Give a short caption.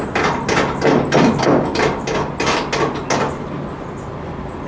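Hand work around an engine hanging on a crane.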